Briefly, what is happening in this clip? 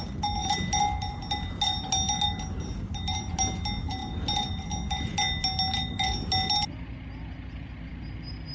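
A cow's neck bell clanking irregularly as the cow grazes and moves, with a ringing tone and rapid uneven strikes.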